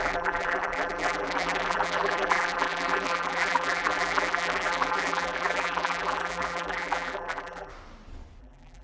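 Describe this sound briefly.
Audience applauding to welcome the singers onto the stage.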